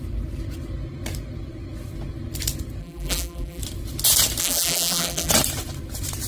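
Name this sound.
card sleeve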